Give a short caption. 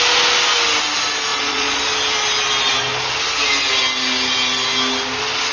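Corded electric angle grinder with an abrasive disc grinding a metal stair railing: a loud, steady motor whine over harsh scraping.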